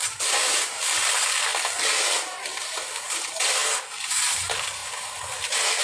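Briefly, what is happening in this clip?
Hands scooping and sifting dry, gritty concrete mix in a plastic tub: a steady crunching and trickling of grit and small gravel, with about five louder rushes as handfuls are lifted and poured back down.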